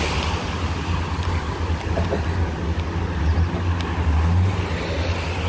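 Wind buffeting the phone's microphone as a steady, uneven low rumble, with road traffic passing alongside.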